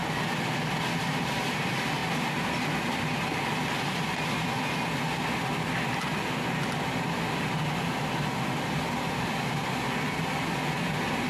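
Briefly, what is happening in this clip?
Steady mechanical hum and hiss.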